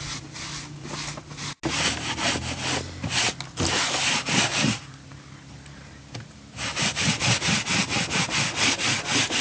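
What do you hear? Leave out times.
A cloth or sponge rubbed briskly over the skin of a large squash, in runs of quick back-and-forth strokes with short pauses between them.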